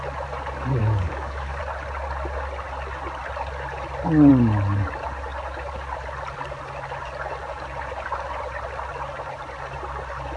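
Shallow stream running over rocks below a small waterfall, a steady rush of water. Two short falling tones cut across it, about a second in and, louder, about four and a half seconds in.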